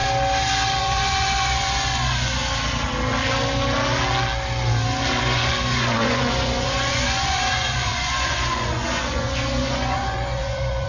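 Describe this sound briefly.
E-flite Blade 300 CFX electric RC helicopter spooling up.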